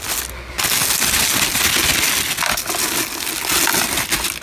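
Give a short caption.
Plastic packaging crinkling and rustling in bursts, with a few light knocks, as the motor base of a new blender is unwrapped and handled.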